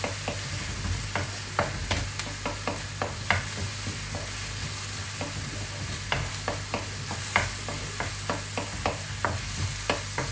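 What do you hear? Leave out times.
Diced onion frying in oil in a wok, a steady sizzle, with a wooden spoon stirring and scraping against the pan in frequent short clicks and taps.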